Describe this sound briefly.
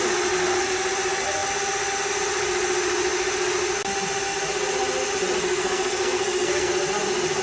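Hose-fed pneumatic rock drill running steadily against a coal-mine face: a continuous hiss of compressed air over a steady hum that wavers only slightly in pitch.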